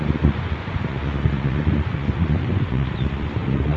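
Wind blowing across the microphone: a steady, unevenly fluttering low rushing noise.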